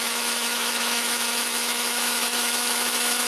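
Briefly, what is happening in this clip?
Hobby King Redhead valved pulsejet engine running flat out on a test stand.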